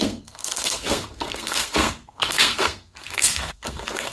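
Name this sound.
slime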